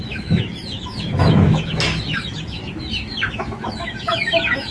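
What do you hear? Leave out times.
Chickens clucking, many short calls overlapping one another throughout.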